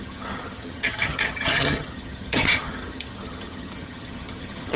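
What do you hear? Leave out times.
Plastic Lego Technic beams and pins being handled and pushed together.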